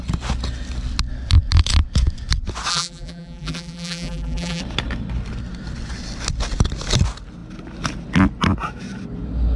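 Irregular scraping, clicks and knocks from work on a pickup's exhaust: hands, tools and body moving against metal and concrete. A steady low rumble runs underneath.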